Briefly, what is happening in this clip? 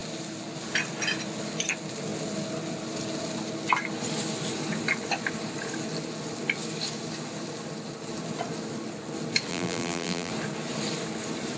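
Ribeye steak sizzling as it sears in butter in a hot skillet, with metal tongs clicking and scraping against the pan now and then. A steady hum, from the running vent hood fan, lies underneath.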